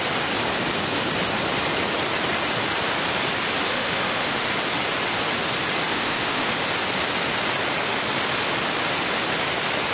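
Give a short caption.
Garrett GTCP85 gas-turbine APU running steadily: an even rushing roar with a faint thin high whine above it. It is driving its alternator with a bank of light bulbs as the load.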